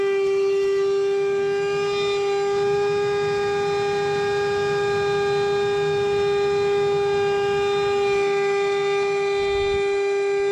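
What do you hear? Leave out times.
Wood router with a bearing-guided flush-trim bit running at full speed, trimming plywood flush to a template: a loud, steady whine at one pitch.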